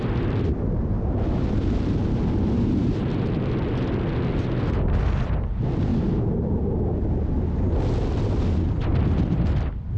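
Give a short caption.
Wind buffeting the microphone of a skydiver's body-worn camera during the descent, a dense rumbling rush with a few brief dips in the noise.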